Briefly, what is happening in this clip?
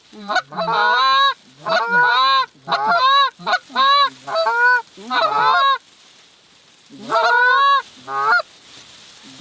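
Loud Canada goose calling blown on hand-held goose calls: a string of honks and clucks.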